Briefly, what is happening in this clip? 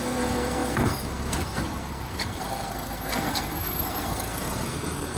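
Garbage truck at work: the engine runs and briefly holds steady, higher tones, with repeated loud clanks and bangs and air-brake hisses.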